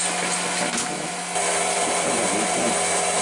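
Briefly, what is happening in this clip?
Small EMCO CNC lathe running with a steady whir from its turning spindle and drives.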